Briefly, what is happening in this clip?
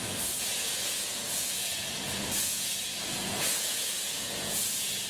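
Automatic bag-packaging line running: a multihead weigher feeding a vertical form-fill-seal quad-seal bagging machine. A constant air hiss is broken by repeated short puffs and knocks over a steady low hum.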